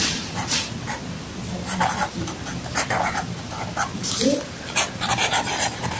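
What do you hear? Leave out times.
Marker pen writing on ruled notebook paper: faint, irregular scratching strokes as letters and symbols are written.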